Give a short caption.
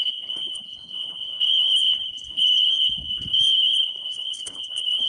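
Wheelock fire alarm horns sounding in alarm.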